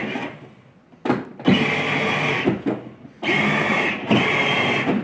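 Power Wheels Corvette Stingray ride-on toy car's electric drive motors and plastic gearboxes whining as it drives on a hardwood floor, in stop-start spurts: a short run, a pause about half a second in, then a longer run with brief breaks as the pedal is let off and pressed again.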